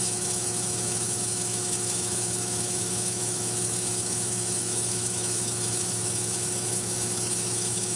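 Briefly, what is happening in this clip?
Submerged arc welding equipment running in a shop: a steady, loud hum with hiss.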